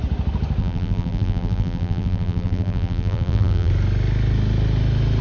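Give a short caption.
Small Suzuki motorcycle's engine running while the bike is ridden.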